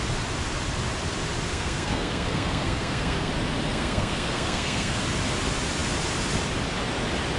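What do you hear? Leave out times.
Mountain waterfall rushing loudly and steadily, a dense even roar of falling water.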